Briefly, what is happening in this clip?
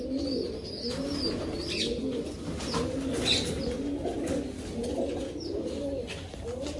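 Domestic pigeons cooing continuously, many birds overlapping.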